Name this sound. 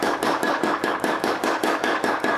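forging hammer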